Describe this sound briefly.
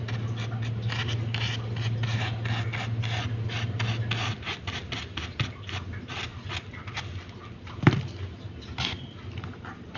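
A pointed wooden stick scratching and picking at a sand-art picture board, with light scraping and grains of coloured sand pattering.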